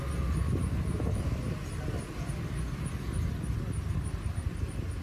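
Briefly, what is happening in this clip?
A car driving.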